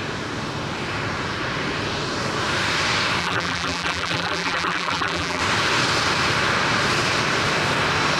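Jet airliner's engines heard as a steady rushing noise, growing louder about two and a half seconds in and then holding steady.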